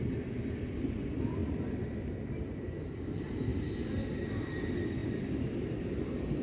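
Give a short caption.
LNER Azuma (Hitachi intercity multiple-unit) train running slowly along the platform.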